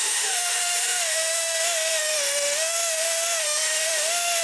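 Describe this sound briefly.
Handheld power tool working on the cast-iron deck of a bare 5.0L Ford V8 block, cleaning it ahead of an acid wash.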